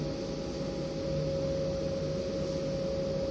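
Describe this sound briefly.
Oral dissolving film strip-making machine running: a steady mechanical hum and rush of air with a constant whine held on one pitch.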